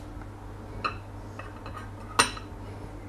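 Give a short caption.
A few sparse clinks of a serving utensil against the baking dish and plate while ratatouille is served up.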